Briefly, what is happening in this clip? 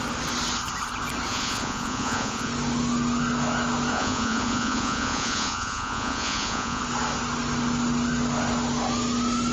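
Fine water jet from a toy fire hose nozzle spraying onto burning sticks, a steady hiss over a steady low hum.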